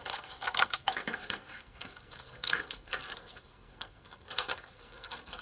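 Thin vacuum-formed plastic sheet being flexed back and forth by hand, crackling with irregular sharp clicks and ticks as it gives along the scored cut line to free a fairing.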